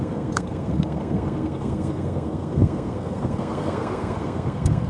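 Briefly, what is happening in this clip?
A palm striking the cap of a glass beer bottle hooked on the edge of a concrete railing, to lever the cap off: a few short sharp knocks.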